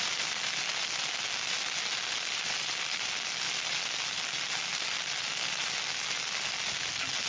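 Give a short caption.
Steady, even hiss of water with faint crackles.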